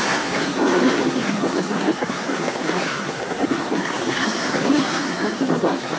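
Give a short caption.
Skis sliding and scraping over packed snow at slow speed, a steady hiss.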